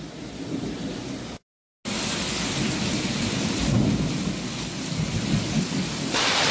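Rain falling on a pond's surface, with low rolling thunder rumbling under it. The sound drops out completely for about half a second near two seconds in, and a short, loud burst of hiss comes near the end.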